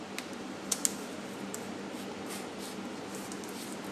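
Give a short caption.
Steady hum of room ventilation with a few light clicks and taps from handling chocolate lipstick sticks and a clear plastic ring on a marble counter.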